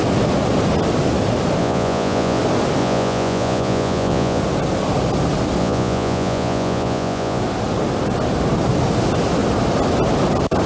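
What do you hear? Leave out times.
Sea surf breaking and washing up the shore.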